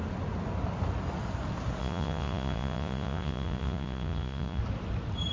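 Road traffic: cars and a van driving past, a steady low rumble of engines and tyres. A short high-pitched whistle comes near the end.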